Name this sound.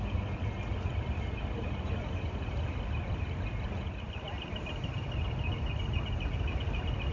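truck engine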